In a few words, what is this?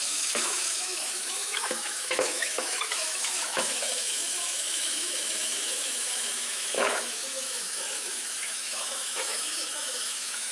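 water tap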